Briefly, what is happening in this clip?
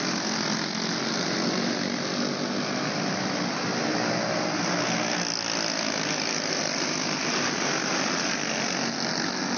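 A pack of racing karts with stock Briggs & Stratton Animal single-cylinder four-stroke engines running hard together, loud and steady, with engines rising in pitch at times as karts accelerate.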